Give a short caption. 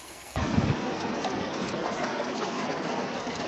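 Muddy floodwater flowing down a swollen riverbed.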